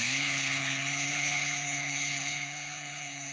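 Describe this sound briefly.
Stihl MS880 two-stroke chainsaw cutting into a large tree trunk at full throttle. Its engine pitch sags under load in the cut and picks up again, over and over.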